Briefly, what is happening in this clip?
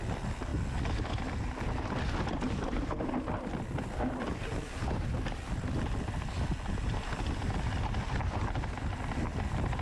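Wind rushing over the camera microphone together with the rumble and rattle of a mountain bike rolling fast down a rough dirt trail, with constant small knocks from the bike bouncing over roots and ruts.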